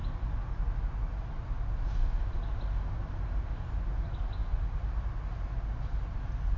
all the mornings of the ... - aug 27 2013 tuesday 08:04
Maribor, Slovenia, 27 August 2013, ~08:00